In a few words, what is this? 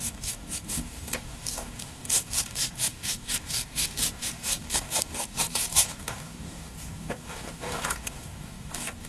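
fish scaling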